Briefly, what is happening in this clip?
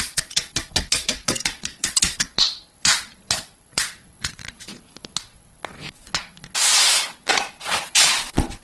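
Hard plastic parts of a Bandai Pikachu model kit being cut from their runners with side cutters and pressed together by hand: an irregular run of sharp clicks and snaps with short pauses.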